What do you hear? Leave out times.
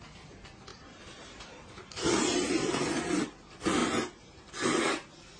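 A man slurping noodles from a cup of broth.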